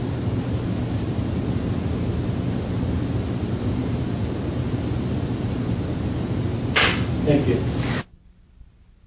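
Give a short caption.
Room tone: the steady low hum and hiss of a quiet room with nobody speaking.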